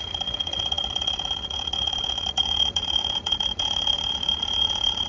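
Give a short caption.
Homemade magnetic stirrer's small motor running steadily with a high, even whine.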